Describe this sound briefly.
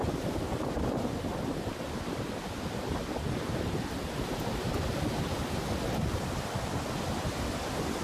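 Choppy lake waves breaking and washing over a rocky, pebbly shore, in a strong wind that buffets the microphone with low rumbling gusts.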